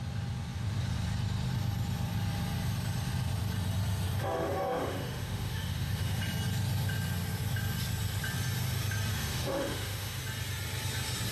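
Freight train passing close by, led by Norfolk Southern's Norfolk & Western heritage locomotive 8103, a GE ES44AC diesel, whose engine runs with a loud low rumble throughout. The air horn sounds a blast of about a second some four seconds in and a short blast about nine and a half seconds in, sounding for the grade crossing.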